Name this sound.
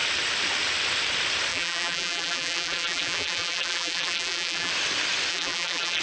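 frying meat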